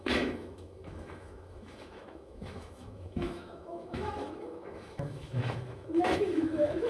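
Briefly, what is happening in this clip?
Footsteps and scattered sharp knocks in a carved-rock tunnel, spread unevenly.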